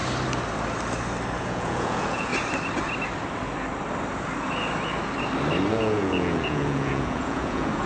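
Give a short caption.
Steady road traffic: cars and other vehicles passing, their engines rising and falling in pitch as they go by.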